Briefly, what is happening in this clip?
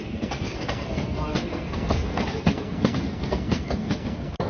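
Kalka–Shimla narrow-gauge toy train running, with steady rolling noise and the clack of wheels over rail joints.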